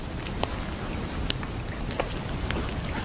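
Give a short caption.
Footsteps on wet pavement, heard as scattered light taps and clicks over a steady outdoor hiss.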